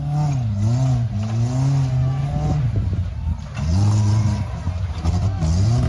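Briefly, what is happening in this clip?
Off-road 4x4 pickup's engine revving hard as it climbs dirt mounds.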